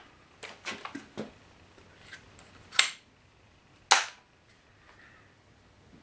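Metallic clicks from handling an AR-15 rifle: a few light clicks, then two sharp snaps about a second apart, near the middle.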